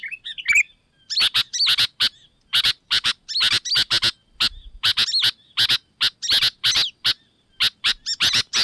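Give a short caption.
Sooty-headed bulbuls singing loudly and rapidly.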